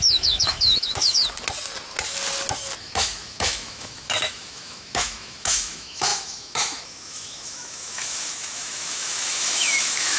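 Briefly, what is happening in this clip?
Green bamboo stalk being chopped.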